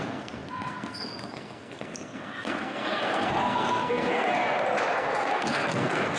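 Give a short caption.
Futsal being played indoors on a wooden gym floor: ball kicks and bounces, short sneaker squeaks, and players and spectators shouting in an echoing gym.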